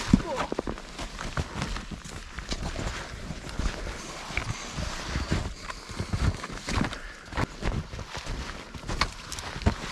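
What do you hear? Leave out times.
Footsteps crunching in snow, with conifer branches rustling and scraping against clothing and pack as hikers push through fallen, snow-laden fir trees.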